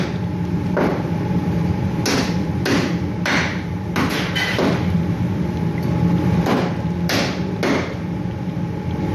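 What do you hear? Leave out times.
A spoon knocking against a stainless steel pan while calamari and potatoes in sauce are stirred.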